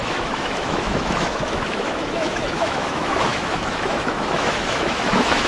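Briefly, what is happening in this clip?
Steady rush and splash of flowing water.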